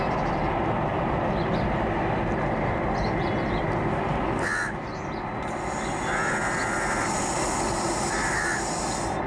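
Crows cawing four times in the second half, over the steady roar of an Airbus airliner's jet engines at takeoff power. A high hiss joins for a few seconds near the end.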